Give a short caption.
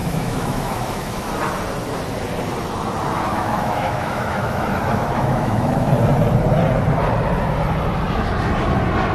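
Jet airliner engine and airflow noise heard from on board during the approach.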